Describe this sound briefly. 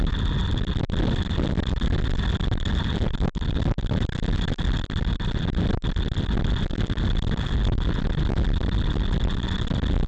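Riding motorcycle at road speed: a loud, steady rumble of wind buffeting the camera's microphone mixed with engine and road noise.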